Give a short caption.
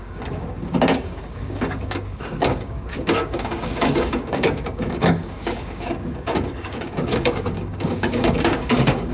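Tailgate lock wire being pulled through a rubber grommet, with irregular clicks and rustling as the cable slides and is handled.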